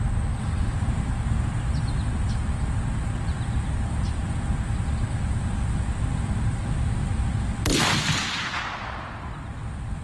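A single rifle shot from a Mossberg MVP LC bolt-action rifle in 6.5 Creedmoor, about seven and a half seconds in, its report echoing and fading out over a second or so. Before the shot there is only a low steady rumble.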